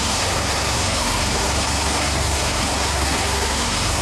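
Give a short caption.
Small petrol-LPG combo engine running steadily, driving a mini paddy huller, with the machine's dense whirring noise over the engine note.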